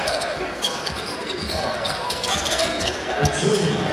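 Basketball bouncing on a hardwood court in a crowded indoor arena, with a steady murmur of the crowd behind it.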